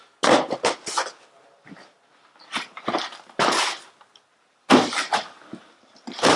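Cardboard shipping boxes being set down and shuffled into place: a series of dull thumps and scuffs, the loudest about half a second in, with a longer scraping slide a little past the middle.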